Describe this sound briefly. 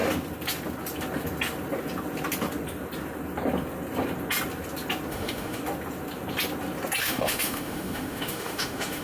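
A spatula scraping and tapping in a frying pan, stirring cooked rice into stir-fried vegetables for bibimbap, in irregular clicks and short scrapes.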